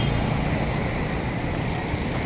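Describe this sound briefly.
Street traffic: road vehicles passing with a steady rumble that slowly fades.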